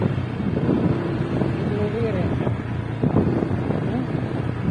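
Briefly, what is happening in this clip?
Small motor scooter engine running while riding along a street, with wind on the microphone.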